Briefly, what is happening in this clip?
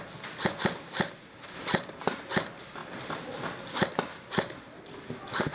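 Airsoft gunfire indoors.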